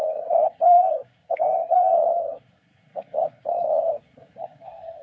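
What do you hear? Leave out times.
Spotted doves cooing: phrase after phrase of low, rolling coos in quick groups.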